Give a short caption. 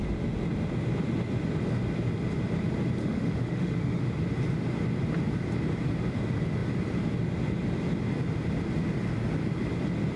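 Steady cabin noise inside a Boeing 737-8200 airliner descending to land: the even rush of its engines and the airflow past the fuselage, with a faint steady high whine.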